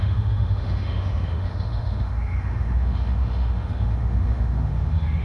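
Small songbirds singing in short high chirps and whistles, with a quick run of five notes about two seconds in, over a steady low rumble.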